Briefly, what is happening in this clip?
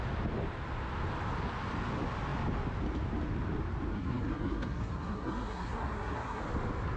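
Steady wind rush on the microphone with tyre and road noise from a Dualtron electric scooter being ridden.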